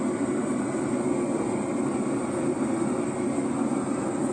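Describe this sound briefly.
Handheld gas blowtorch burning with a steady, unbroken rushing hiss as its flame singes goat feet.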